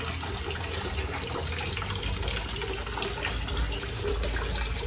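Water splashing steadily into a backyard concrete fish pond from its small waterfall, with a low steady rumble underneath.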